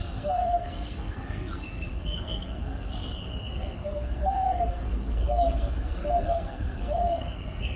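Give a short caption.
Wild birds calling.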